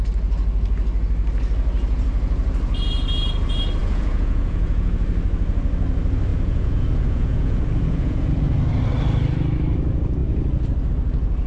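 Street traffic: a steady low engine rumble, with a few short high beeping toots about three seconds in and a vehicle passing close, its engine swelling and fading, around nine seconds in.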